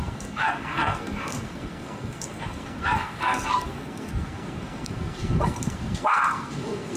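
Dog yipping: short, high yips, often two in quick succession, repeated several times, the loudest two near the end.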